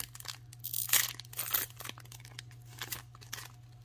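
A Digimon Card Game booster pack's foil wrapper being torn open and crinkled by hand, in a series of irregular crackling bursts.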